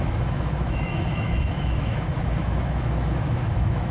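Steady low background rumble, with a faint high tone that sounds for about a second, starting a little over half a second in.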